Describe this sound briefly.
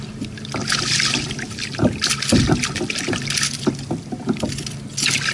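A small redfish splashing at the surface as it is reeled alongside a plastic kayak and lifted aboard, with knocks and clicks of handling against the hull.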